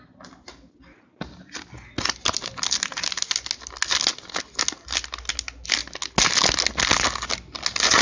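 Foil wrapper of a Panini football trading-card pack being torn open and crinkled by hand. The crackling starts about one and a half seconds in and is loudest a little past the middle, as the pack is ripped apart.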